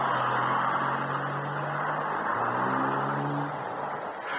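Car engine running with road hiss as the car approaches. Its note holds steady, rises briefly a little after halfway, then drops away.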